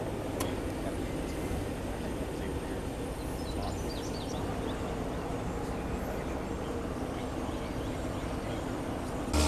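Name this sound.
truck engine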